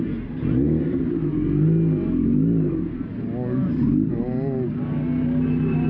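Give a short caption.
Kawasaki Z900's inline-four engine revved in repeated blips while stopped, its pitch rising and falling with each blip, over voices of a crowd around it.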